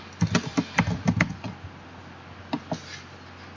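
Typing on a computer keyboard: a quick run of key clicks for about two seconds, then a couple more keystrokes a little after two and a half seconds in.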